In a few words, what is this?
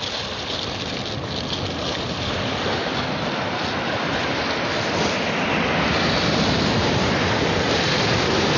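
surf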